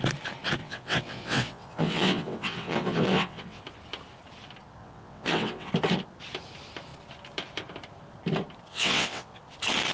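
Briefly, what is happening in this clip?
Knife shaving curls off a stick of fatwood to make a feather stick for lighting the stove: a quick run of small clicks and taps.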